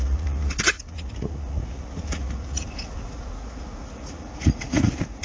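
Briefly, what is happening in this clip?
Metal tools and parts clinking, jangling and scraping as hands work on a car's gearbox and engine underside.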